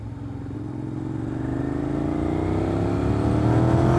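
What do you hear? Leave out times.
Suzuki SV650S's V-twin engine accelerating through the gears.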